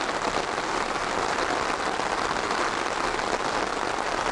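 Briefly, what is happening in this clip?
Steady rain falling, an even hiss of many drops that holds the same level throughout.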